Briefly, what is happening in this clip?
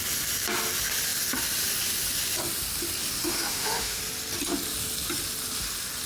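Ground Italian sausage sizzling as it fries in hot oil in a copper frying pan, while a metal spatula scrapes and taps against the pan, breaking the meat into small chunks; each tap gives a short metallic ring.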